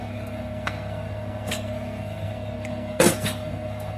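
Ketchup squeezed from a plastic squeeze bottle into a measuring spoon: small squirts, then a louder sputtering spurt about three seconds in. A steady low appliance hum runs underneath.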